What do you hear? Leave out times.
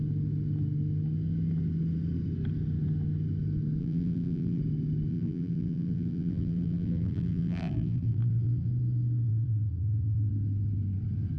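Two-stroke snowmobile engine heard from on board, running steadily at speed across snow, with a few knocks along the way.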